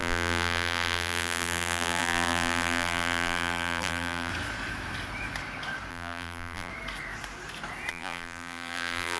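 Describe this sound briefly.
A road vehicle driving past on the street.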